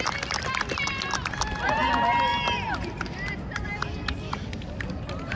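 Small audience clapping and calling out, with one drawn-out cheer about one and a half seconds in. The clapping thins out toward the end.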